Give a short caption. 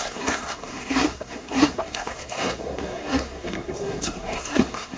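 Close-miked chewing of crunchy ice nuggets: a rapid, irregular run of sharp crunches and crackles as the ice is bitten and ground between the teeth.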